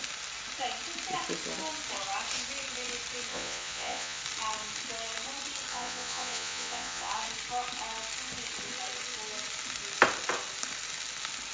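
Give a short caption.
Chopped onions sizzling steadily in hot oil in a skillet, with small pops.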